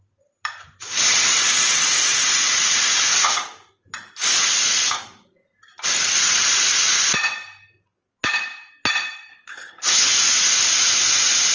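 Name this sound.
pressure cooker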